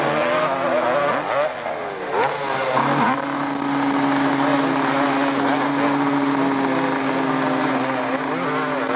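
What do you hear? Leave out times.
Two-stroke 250cc motocross bikes revving and running through mud, their engine notes rising and falling.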